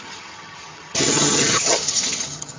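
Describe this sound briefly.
Handling noises of camping gear.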